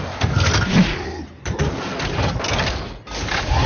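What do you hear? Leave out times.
Layered film fight effects of the Hulkbuster armour: heavy mechanical clanking, thuds and crashing impacts, with metal grinding along pavement.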